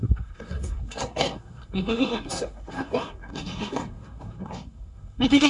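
Angora goat bleating several short times, the loudest call near the end.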